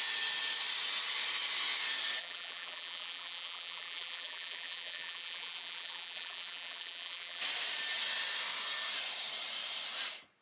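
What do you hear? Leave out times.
Dyson Airwrap hot-air styler with its round brush attachment, blowing on wet hair: a steady rush of air with a faint thin whine.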